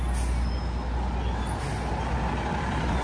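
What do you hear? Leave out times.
City street traffic, with the engine of a heavy vehicle rumbling steadily underneath.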